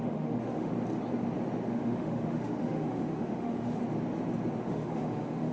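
A 500 series Shinkansen train pulling slowly out of the station, giving a steady low hum and rumble with a few held low tones. A few light clicks come near the end.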